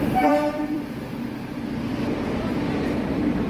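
Indian Railways electric-hauled passenger train rolling past a platform with a steady running noise and hum, and one short horn blast about half a second in.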